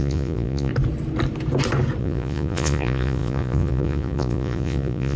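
Hard plastic tools being handled in and around a fabric tool pouch: scattered light clicks and taps, about one every second or so.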